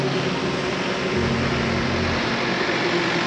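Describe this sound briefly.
A vehicle engine running steadily under a constant hiss, its low hum shifting in pitch a couple of times.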